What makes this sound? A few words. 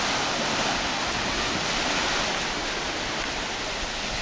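ocean waves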